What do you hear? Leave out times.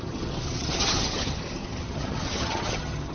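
A white plastic bag rustling and crinkling in repeated bursts as it is handled while gear is packed up.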